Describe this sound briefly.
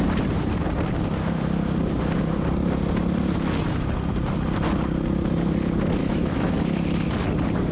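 Dirt bike engine running under way over rough grassland, heard from the bike itself, its pitch rising and falling with the throttle, with rattles and knocks from the bumps.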